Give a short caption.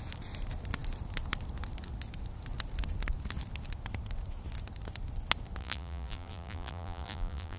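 Bonfire crackling, with irregular sharp pops and snaps throughout, over a faint low rumble.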